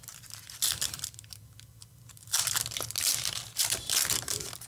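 Foil wrapper of a Panini Elite Extra Edition baseball card pack being torn open and crinkled by hand: a few sharp rips, most of them between about two and four seconds in.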